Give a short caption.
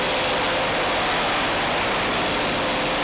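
Furnace-and-cyclone processing plant running: a loud, steady roar of blower fans and motors with a faint steady hum in it.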